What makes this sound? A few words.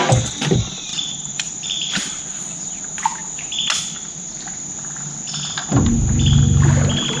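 insects, trolling motor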